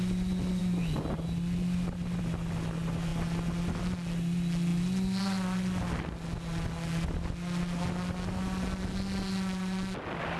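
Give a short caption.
Hexacopter's six electric motors and propellers buzzing in a steady hum, its pitch wavering now and then as the throttle is corrected, with wind noise on the microphone.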